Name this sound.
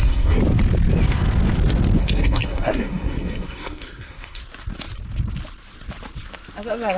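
wind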